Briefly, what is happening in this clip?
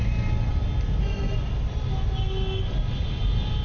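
Busy street traffic: a steady low rumble of vehicles with horns tooting and held over it, and voices in the background.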